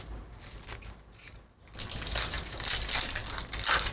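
A foil trading-card pack being torn open and its wrapper crinkled in the hands, starting about two seconds in with several louder crackles.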